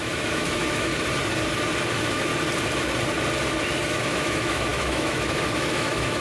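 Steady rushing hum of a homemade hybrid wood and waste-oil stove burning hot, its stack near 650–700°F, with its air blower running.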